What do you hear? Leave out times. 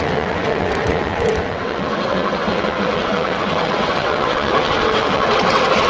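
O gauge model train of a Southern PS-4 streamlined steam locomotive and passenger cars running on three-rail track, with steady wheel rumble and clicking over the rails.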